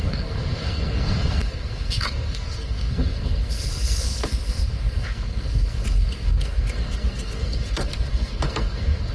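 A steady low rumble with a few sharp clicks scattered through it, about four in all, as a metal ground-cable lug is handled and set against its bolt-on ground point.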